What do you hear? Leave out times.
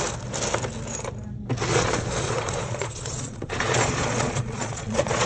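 Broken ceramic tile shards clinking and rattling against each other as a hand rummages and stirs through them in a plastic tub.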